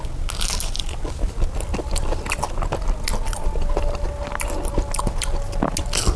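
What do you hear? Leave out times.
Close-miked crunching and chewing of a crispy deep-fried samosa, with a dense run of sharp crackles and wet mouth sounds throughout, sped up to double speed.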